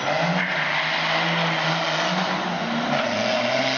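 A nitrous-fed 5.9 Cummins 12-valve turbo diesel pickup and a Trailblazer SS launching together down a drag strip, engines at full throttle. The engine note climbs, dips briefly about three seconds in, then climbs again.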